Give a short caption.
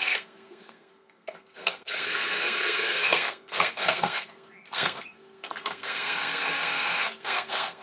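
Cordless drill-driver running in several short bursts.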